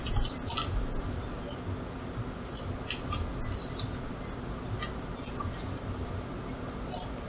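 Scattered light clicks of a computer mouse and keyboard, a dozen or so at uneven intervals, over a faint low hum.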